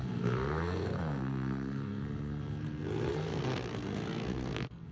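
Pit bikes, small dirt bikes, revving as they ride past one after another, the engine pitch rising and falling as riders work the throttle. The sound drops off abruptly near the end.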